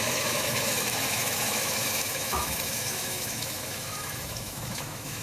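Chicken pieces and wet green masala paste sizzling in hot oil and fried onions in a stainless steel pressure cooker. The sizzle eases off gradually as the added food cools the oil.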